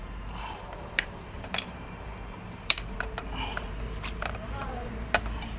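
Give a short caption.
Scattered sharp clicks and taps of a Proton Savvy's metal wiper linkage being handled as a wiper link is pressed onto its pivot by hand, over a low steady hum and faint background voices.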